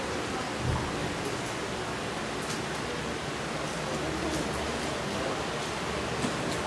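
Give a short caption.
Steady hiss of room noise, with a few faint, scattered taps and scrapes of chalk on a blackboard as a diagram is drawn.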